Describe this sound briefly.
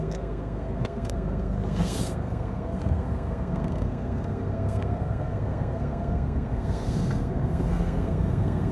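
Car engine running and tyres rumbling while driving slowly, heard from inside the cabin.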